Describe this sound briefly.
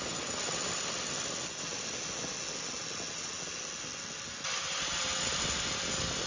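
A power tool's spinning wire cup brush scrubbing rust off a steel dagger blade: a steady motor hum under a scratchy hiss of wire on metal. The sound changes abruptly several times, growing louder and harsher when the brush bears on the blade.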